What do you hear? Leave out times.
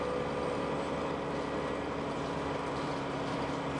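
Interior sound of a Dennis Trident double-decker bus running: a steady engine and drivetrain drone with a steady whine, and a few brief rattles.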